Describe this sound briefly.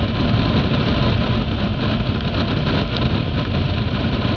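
Motorcycle engine running under way, mixed with wind and road noise as heard from the rider's seat.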